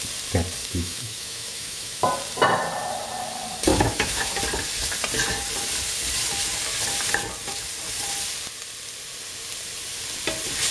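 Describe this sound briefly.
Chopped vegetables (bell pepper, garlic, carrot) sizzling in hot oil in a metal pan while being stirred, with a steady frying hiss and frequent short clicks and scrapes of the spoon against the pan.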